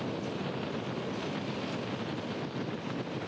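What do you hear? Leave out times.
Twin-engine ProKart running at speed on track, heard from an onboard camera with strong wind noise on the microphone. The engine note comes and goes under the wind.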